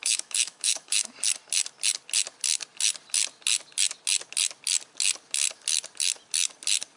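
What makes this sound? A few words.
ratchet wrench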